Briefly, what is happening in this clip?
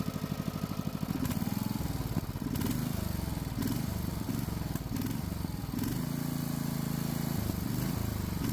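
Briggs & Stratton 5 hp horizontal-shaft tiller engine running after repair, its speed rising and falling several times as the throttle lever is worked.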